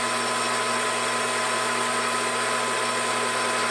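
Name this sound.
lathe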